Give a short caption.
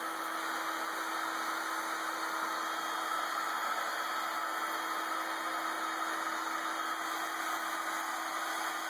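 Vacuum cleaner running steadily: a constant whirring drone with a low steady hum under it.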